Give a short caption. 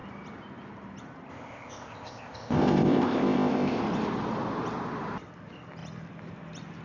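Cars passing on a road, their noise swelling and fading several times.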